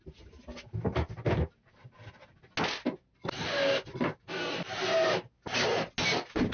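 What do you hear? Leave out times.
Cordless drill driving screws into a drawer's slides in several short bursts, between knocks and rubbing as the plywood drawer and metal slide rails are handled and fitted.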